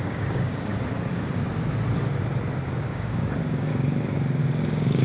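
Motorcycle engine running at low road speed, a steady low rumble that swells briefly near the end.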